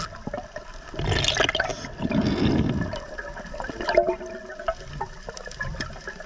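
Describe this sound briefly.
Scuba diver breathing through an Atomic regulator underwater.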